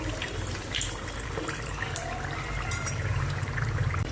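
Onion samosas sizzling and bubbling as they deep-fry in hot oil in a pan, a steady crackle throughout. A couple of light clicks of a slotted spoon against the pan come near the start and about a second in as the samosas are turned.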